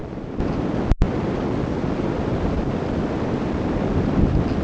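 Loud wind buffeting the microphone, a steady rushing noise that drops out for an instant about a second in.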